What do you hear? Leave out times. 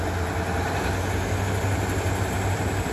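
Cummins QSX15 diesel engine of an Ingersoll Rand 1300WCU towable air compressor running steadily with a deep hum.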